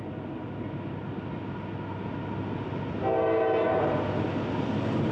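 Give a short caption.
Norfolk Southern freight train's locomotive horn warning for a grade crossing.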